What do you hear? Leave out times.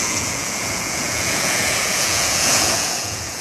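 Black Sea surf on a sandy beach.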